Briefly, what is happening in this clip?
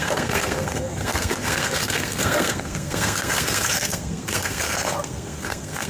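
Aluminium foil and a clear plastic bag crinkling and tearing in irregular bursts as a foil packet is unwrapped by hand.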